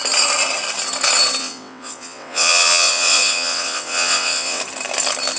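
Dry cat food kibble pouring from a bag into a stainless steel bowl: a dense rattle of small pellets hitting metal. It breaks off briefly about one and a half seconds in, then resumes.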